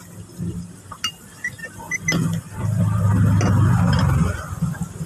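Metal spoon and fork clicking now and then against a plate while eating. About three seconds in, a low rumble swells for a second or so and fades.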